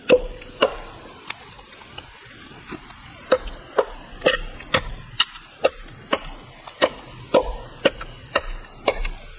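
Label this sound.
wood chopping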